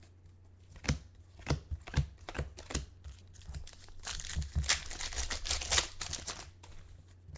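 Foil wrapper of a football trading-card pack being torn open and crinkled by hand. Scattered crackles come first, then a denser, louder stretch of crinkling a little past the middle.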